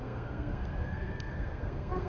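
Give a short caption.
Wind rushing over the camera microphone during a tandem paraglider flight, a steady low rumble.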